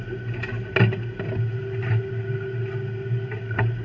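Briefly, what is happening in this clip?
Steady drone of a fishing boat's machinery, with scattered sharp clicks and knocks of snow crab shells being handled and sorted on deck.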